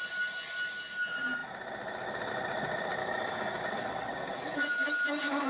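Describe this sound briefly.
Milling machine end mill cutting a hole in a brass plate, with a steady high whine from the cut.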